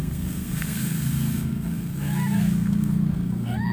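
Newborn kittens mewing: two short, high-pitched mews, one about two seconds in and one near the end, over a steady low rumble.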